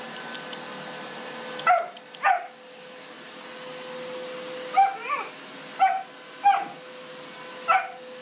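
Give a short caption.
Upright vacuum cleaner running steadily with a constant hum, while a German shepherd puppy barks at it in short, sharp bursts.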